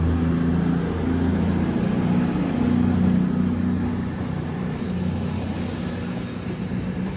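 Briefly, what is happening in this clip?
CrossCountry Voyager diesel multiple unit pulling out of the station.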